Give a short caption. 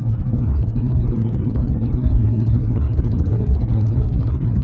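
1972 MGB GT's 1.8-litre B-series four-cylinder engine, with a freshly fitted modified Peter Burgess cylinder head and twin SU carburettors, running steadily at a constant speed.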